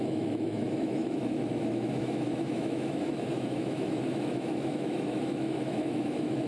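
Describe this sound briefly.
Steady jet drone and rushing airflow inside a T-38 chase plane's cockpit in flight.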